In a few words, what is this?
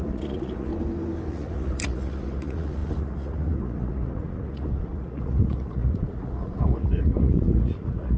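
wind noise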